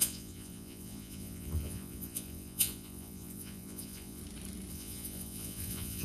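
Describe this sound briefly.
Egg-and-spinach omelette sizzling faintly in a frying pan on a gas stove, under a steady low hum.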